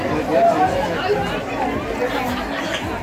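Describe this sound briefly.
Background chatter: several people talking indistinctly, none of it close to the microphone.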